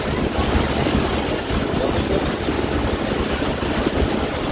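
Tour boat under way: its engine gives a steady low hum under wind buffeting the microphone and water noise along the hull.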